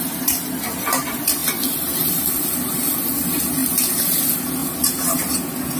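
Food sizzling as it fries in hot oil in a pan, stirred with a spatula that knocks and scrapes against the pan about half a dozen times.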